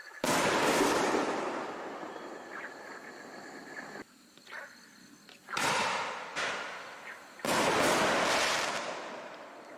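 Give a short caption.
Aerial fireworks going off in three rounds. Each round is a sharp bang.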